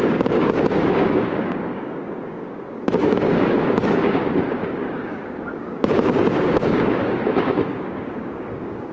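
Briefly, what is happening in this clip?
Fireworks display.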